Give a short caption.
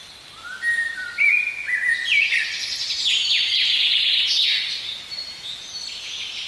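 Several songbirds singing in overlapping phrases and rapid trills.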